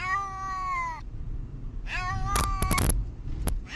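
Domestic cat meowing in distress: three long drawn-out meows, with a few sharp clicks during and after the second one. A low rumble runs beneath.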